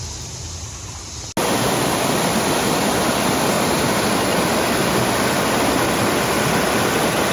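Creek water rushing over a small rocky cascade, a steady, even rush that starts abruptly about one and a half seconds in after a softer stretch of gently moving water.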